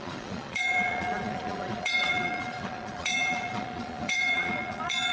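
A track-cycling lap bell rung repeatedly, six clanging strikes that come faster toward the end, each ringing on over the last, with voices beneath.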